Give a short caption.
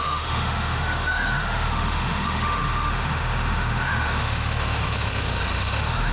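Sonalika tractor's diesel engine running steadily under heavy load as it drags a soil-laden trailer through soft mud, the load heavy enough to lift its front wheels off the ground.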